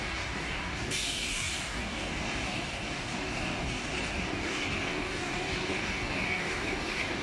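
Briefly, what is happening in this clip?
Passenger coaches of a train rolling past along the track, with the steady running noise of wheels on rails, clicking over rail joints and growing slightly louder.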